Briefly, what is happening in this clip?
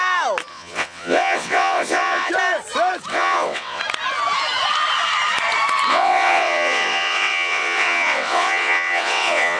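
A crowd of spectators shouting and cheering during a play, many high-pitched voices with children among them. Overlapping yells run throughout, among them several long, drawn-out cries.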